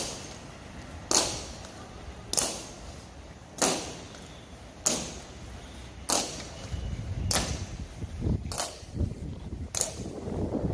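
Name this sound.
marching footsteps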